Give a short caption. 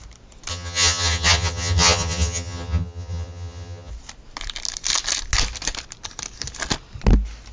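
Foil packs of 2016 Panini Contenders football cards being torn open one after another, with the cards handled and set down on the table.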